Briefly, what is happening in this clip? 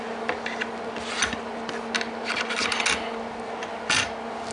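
Aluminium guide-track rails of a Kreg Accu-Cut system sliding and rubbing against each other as they are fitted end to end, with scattered clicks and knocks of handling.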